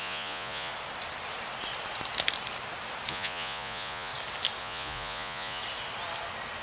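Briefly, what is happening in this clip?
Insects trilling: a steady, high, pulsing chirr that goes on without a break, with a few faint clicks over it.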